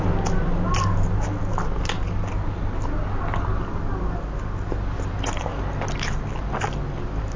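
A person chewing a mouthful of Oreo biscuit dosa, with irregular crunches and wet mouth clicks over a steady low hum.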